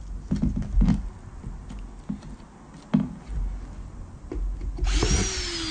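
Wooden kick-panel boards knocking against each other and the workbench as they are handled, with several sharp knocks. About four and a half seconds in, a cordless drill starts up and runs, its whine falling in pitch as it slows.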